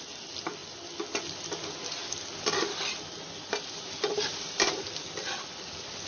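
Diced potatoes sizzling steadily in a little oil in a non-stick pan, stirred and turned over with a spatula that scrapes the pan in short strokes every second or so.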